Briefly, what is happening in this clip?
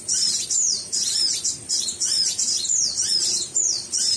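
High-pitched bird chirping.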